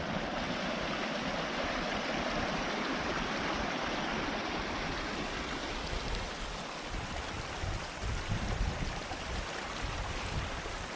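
Shallow mountain creek running over rocks: a steady, full splashing babble of water.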